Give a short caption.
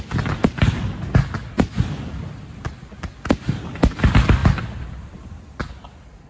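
Festival fireworks finale.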